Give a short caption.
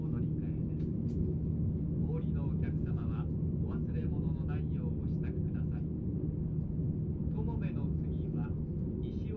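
Steady low rumble of an E657-series electric train running at speed, heard inside the passenger car.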